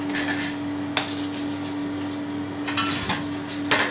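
Salt sprinkled by spoon onto cheese in a plastic mould, heard as two short grainy hisses, over a steady low hum. Near the end a perforated stainless steel tray knocks against the table and the mould.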